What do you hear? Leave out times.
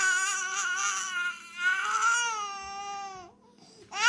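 Baby girl crying: a few short fussy cries.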